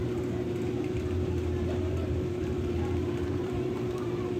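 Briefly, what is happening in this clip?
Steady motor-like hum holding one tone.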